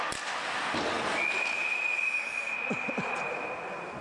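A sharp crack just after the start, then an ice hockey referee's whistle blown in one long, steady, high note for about three seconds, stopping play.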